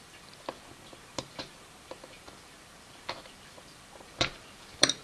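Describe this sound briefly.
Scattered light clicks and ticks of a blue plastic tool working at the edge of a Samsung Galaxy Note's plastic frame.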